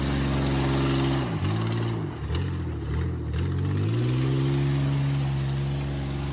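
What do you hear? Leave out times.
Ford Bronco II's V6, with no exhaust on it, revved hard over and over as the truck spins its tyres through loose gravel.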